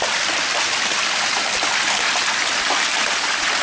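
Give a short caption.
Steady splashing and trickling of shallow fountain water, with many small splashes as a Samoyed wades through it on its paws.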